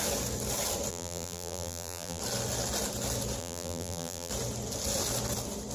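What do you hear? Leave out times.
Thin clear plastic bag crinkling and rustling in irregular bursts as a hand rummages inside it.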